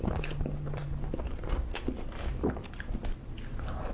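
Close-miked eating of soft cream cake: wet mouth clicks and smacking while chewing forkfuls of cream and sponge, a string of short sharp clicks through the whole stretch.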